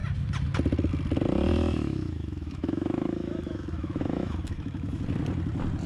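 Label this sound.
motorcycle engine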